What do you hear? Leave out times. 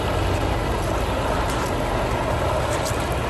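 1984 Scania T112H truck's 11-litre straight-six diesel engine idling steadily, at an even pitch with no revving.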